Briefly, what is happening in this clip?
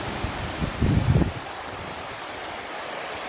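Wind buffeting the microphone in gusts over the steady wash of sea surf.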